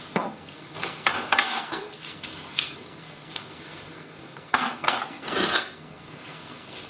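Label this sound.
watering can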